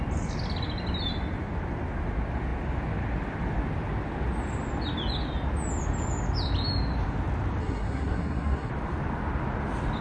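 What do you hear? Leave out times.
European robin singing.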